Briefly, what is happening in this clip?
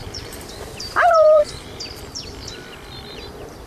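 Birds singing and trilling in open countryside.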